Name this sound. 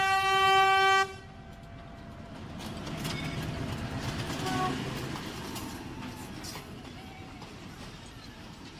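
train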